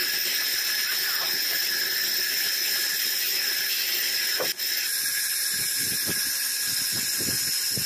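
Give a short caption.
Band saw running and cutting through thick wooden blocks.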